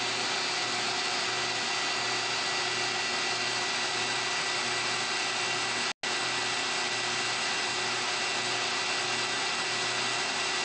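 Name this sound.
vacuum and router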